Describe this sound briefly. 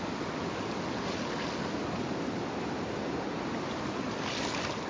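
River water rushing steadily.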